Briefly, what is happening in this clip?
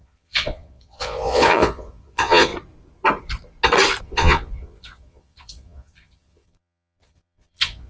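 Close-miked eating of pancit noodles: chewing sounds with scattered short clicks and a few louder noisy bursts.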